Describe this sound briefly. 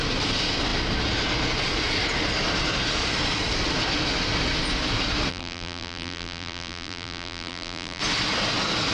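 Double-stack intermodal freight train's container cars rolling past, a loud, steady sound of steel wheels running on the rails.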